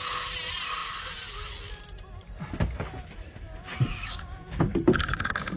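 Fishing reel with a shark on the line, its ratchet buzzing fast for about two seconds and then stopping, followed by scattered knocks and clatter of gear being handled on the boat.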